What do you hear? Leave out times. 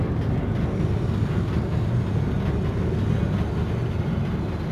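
Screw conveyor running empty, its steel spiral flights turning in an open steel trough, giving a loud, steady, low mechanical rumble.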